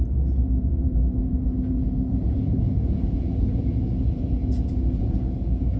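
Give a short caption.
Steady low rumble of an ICE train running at speed, heard from inside the passenger carriage.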